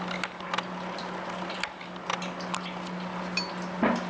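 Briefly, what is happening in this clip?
Home-built gamma-type Stirling engine with a yoke drive running, its mechanism giving irregular light clicks and ticks over a steady low hum.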